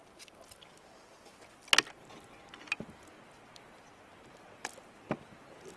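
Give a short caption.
Metal wire hooks clicking and tapping against an enamel bowl while marinated meat is handled and hooked onto them, with irregular sharp taps.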